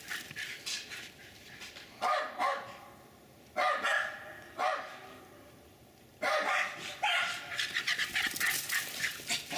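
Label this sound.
dog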